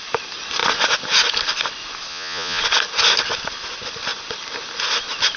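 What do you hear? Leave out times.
Footsteps crunching on a pebbly gravel riverbank, coming in irregular bunches of steps.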